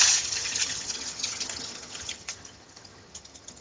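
Dry weeds and leaf litter rustling and crackling. A loud rustle at the start is followed by scattered crackles that thin out, as of someone brushing through dry brush and stepping over dry debris.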